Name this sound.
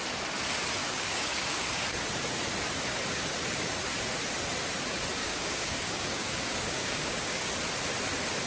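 waterfall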